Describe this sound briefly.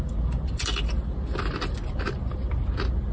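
Chewing on a tortilla chip loaded with bean dip: a scatter of crisp crunches.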